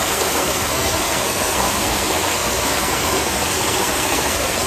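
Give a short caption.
Artificial rock waterfall pouring into a swimming pool: a steady, even rush of falling water.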